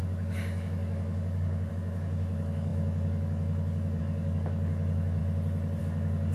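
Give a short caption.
A loud, steady low hum, like a machine or electrical drone, with a few faint clicks over it.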